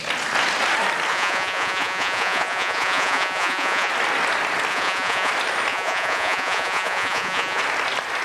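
A held orchestral chord ends under half a second in, then a theatre audience applauds steadily.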